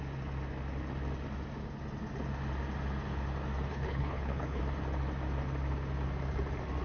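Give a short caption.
Bobcat E63 compact excavator's diesel engine running at a steady idle.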